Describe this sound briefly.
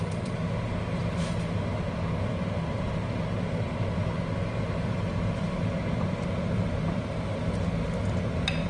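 Water at a rolling boil in a pan on a gas stove, a steady rumbling hiss, with a few light clinks against the pan.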